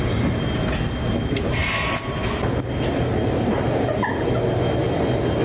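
Loud, steady mechanical rumble of a busy ship's galley, machinery and ventilation running, with a few short clinks about one and a half and two and a half seconds in.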